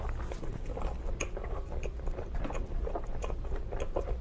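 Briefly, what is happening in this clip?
Close-miked chewing and biting of Vienna sausages, a steady run of many small clicks and snaps from the mouth.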